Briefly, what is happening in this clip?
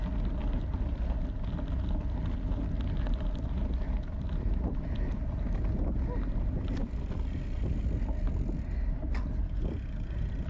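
Rushing, rumbling wind noise on the microphone of a bicycle being ridden at speed, mixed with tyre noise from the gravel bike.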